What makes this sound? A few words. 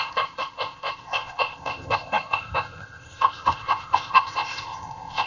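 chicken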